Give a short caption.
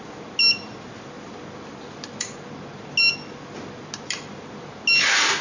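Four-channel RF remote control kit being switched: sharp clicks of buttons and relays.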